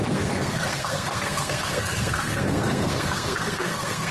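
Steady outdoor street noise, an even crackling hiss with faint scattered ticks.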